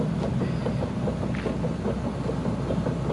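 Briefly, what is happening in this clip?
Diesel engine of an XCMG XE215C hydraulic excavator idling steadily, with a light even ticking over the low rumble.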